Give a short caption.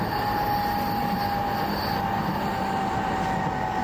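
Running sound inside a JR East E233 series 5000 electric commuter train: a steady rumble of wheels on rail, with faint motor whines that slowly fall in pitch.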